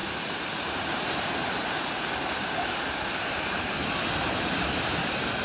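Small sea waves breaking and washing up a sandy beach: steady surf.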